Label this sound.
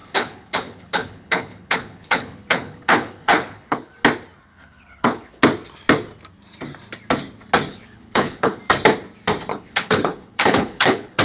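hammer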